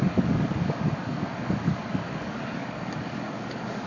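Wind buffeting the microphone in irregular low rumbling gusts over a steady hiss, strongest in the first two seconds and easing after.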